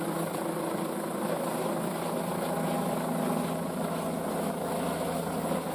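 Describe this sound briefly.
Bell 407 helicopter's single turboshaft engine and rotor running continuously: a steady turbine whine over rotor drone.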